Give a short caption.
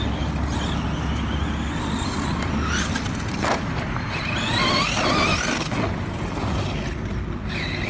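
Brushless electric motor of a 2WD RC monster truck whining up and down in pitch as it accelerates and lets off over dirt jumps. Several sharp knocks come through.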